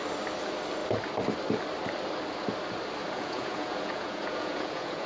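Water spray hitting the outside of a window during a leak test, a steady hiss at a rate meant to match heavy rain. A quick cluster of sharp clicks about a second in, the loudest sounds here, and one fainter click a little later.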